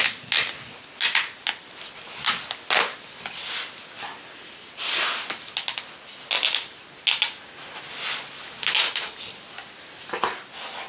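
Two golden retrievers mouth-wrestling in play: sharp clicks and snaps of teeth and jaws coming together, in a quick run at first and then in scattered clusters. A short breathy noise comes about halfway through.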